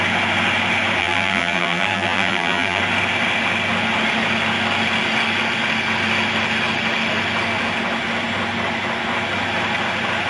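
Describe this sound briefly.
Vintage farm tractor engine running steadily under load as it pulls a weighted pulling sled.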